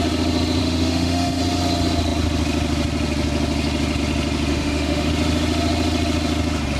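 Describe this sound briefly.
Saurer 10DM truck's D4KT-M six-cylinder turbodiesel running, heard at the exhaust pipe.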